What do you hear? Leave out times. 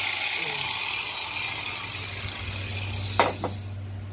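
Angle grinder with an abrasive cutting disc slicing through the thin steel of an empty refrigerant cylinder, a loud, steady grinding noise.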